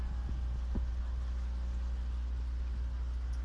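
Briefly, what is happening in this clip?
Tour catamaran's engine running steadily, a deep, even drone heard from on board.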